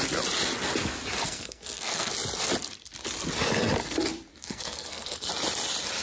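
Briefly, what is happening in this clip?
Thin plastic wrapping bag crinkling and rustling as the boxed item inside it is handled and lifted out of its foam-lined cardboard box, with packaging rubbing.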